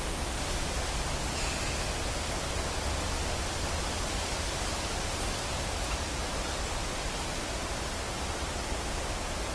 Morasko nature reserve - branch slide
branch of a fallen tree pressed against other tree. nice crackles when the three is moved by wind. (roland r-07 internal mics)
Suchy Las, Poland, 2 September